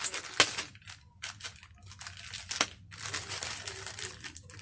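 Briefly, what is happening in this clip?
Plastic courier bag crinkling and rustling as it is handled and slit open with a knife, in irregular crackles.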